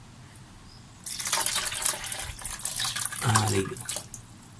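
Water from a plastic tub of mouldy food poured into a bucket of liquid, splashing for about three seconds, starting about a second in.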